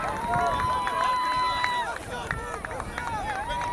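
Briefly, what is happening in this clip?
Shouting voices of soccer players and sideline spectators carrying across an open field, many overlapping short calls.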